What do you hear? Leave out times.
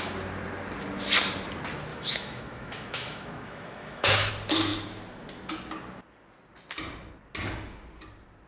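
A restored saw-back survival knife chopping into a block of wood clamped in a vise.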